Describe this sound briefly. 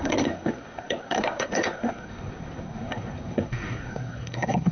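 Scattered light metallic clicks, taps and scrapes of hand work as a clutch master cylinder is fitted to a car's firewall and its mounting nuts are put on, with quick clusters of clicks now and then.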